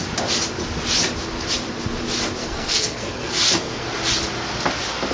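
Footsteps shuffling across an indoor floor, a soft scuff about every two-thirds of a second, over a faint steady hum.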